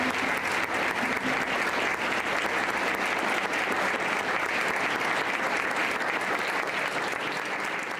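Audience applauding, a dense stream of many hand claps that fades out near the end.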